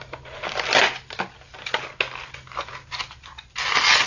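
A small cardboard advent-calendar box being opened by hand: a string of short paper-and-card rustles and clicks as the flaps are worked open, loudest about a second in, with another rustle near the end.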